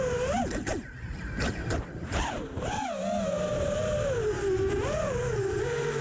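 FPV racing quadcopter (Diatone GT R548, Mamba 2207 2650 kV brushless motors) in flight, its motors whining with a pitch that rises and falls as the throttle changes. A few brief whooshing bursts come in the first three seconds.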